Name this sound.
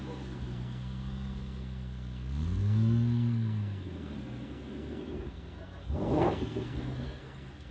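car engine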